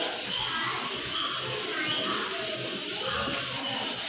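Whiteboard duster rubbing across a whiteboard in repeated wiping strokes, erasing the writing.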